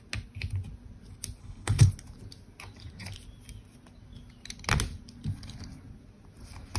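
Handling of a smartwatch strap and its buckle as it is undone: scattered small clicks and taps, the sharpest about one and a half seconds in, about four and a half seconds in, and a short cluster near the end.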